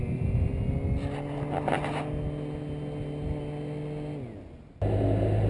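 Small quadcopter's electric motors and propellers whirring at a steady pitch while it sits landed in the grass, then winding down and stopping a little over three and a half seconds in. After an abrupt cut about four and a half seconds in, a louder steady motor hum begins.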